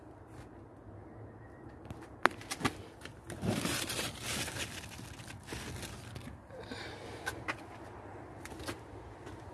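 Light rustling and handling noise with scattered sharp clicks, louder rustling for about a second and a half around three and a half seconds in.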